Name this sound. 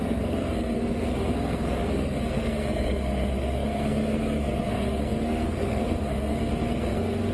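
car engine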